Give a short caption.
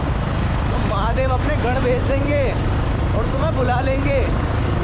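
Loud wind buffeting and rumble from riding on a motorcycle, running under a man's talk.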